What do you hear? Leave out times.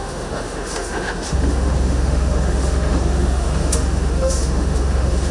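Passenger chatter in a ferry's crowded cabin.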